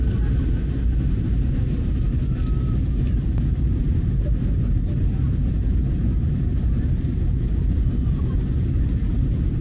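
Jet airliner cabin noise: a steady, loud, low rumble of engines and airflow heard from inside the cabin during the descent.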